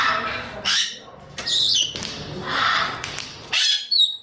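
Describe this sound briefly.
Parrots calling in an aviary: a string of harsh squawks and screeches.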